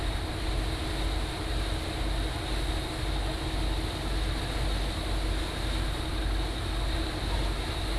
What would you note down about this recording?
On a yacht, Soon arrived at the pier